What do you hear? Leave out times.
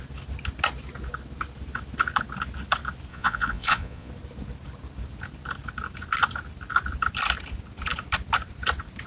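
Irregular small clicks, taps and light plastic clatter as a First Gear scale-model rear-loader garbage truck and its toy trash carts are worked by hand: carts being set against and tipped at the rear hopper.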